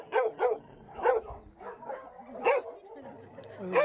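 A dog barking repeatedly: about five loud barks at uneven intervals, with softer barks between them.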